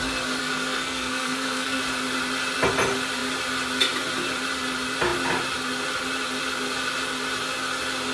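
Countertop jug blender running steadily at full speed, blending banana and milk into a smoothie, with a few light knocks about two and a half, three and a half and five seconds in.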